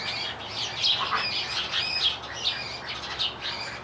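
Birds in a tree calling agitatedly, a rapid run of short, high calls one after another, which the onlooker takes for a bird being attacked.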